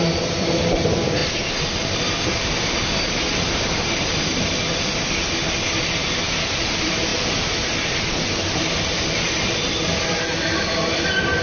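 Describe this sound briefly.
Loaded coal wagons of a freight train rolling steadily past on the rails, the wheels giving a continuous high-pitched squeal over the rumble and rattle.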